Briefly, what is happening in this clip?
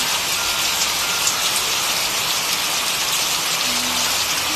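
Steady rain sound.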